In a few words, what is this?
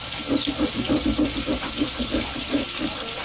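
knife cutting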